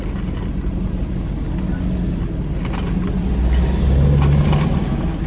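Low, steady hum of a car heard from inside its cabin, with a deeper rumble swelling louder about three and a half seconds in and easing off soon after.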